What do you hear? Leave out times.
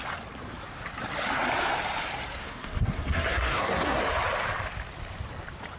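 Small sea waves washing and lapping over the edge of a concrete causeway, coming in about four swells.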